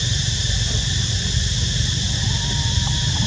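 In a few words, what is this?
insects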